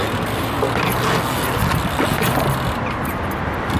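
BMX bike being ridden through flatland tricks on asphalt: a steady rolling noise with two sharp clanks, one about half a second in and a louder one near the middle.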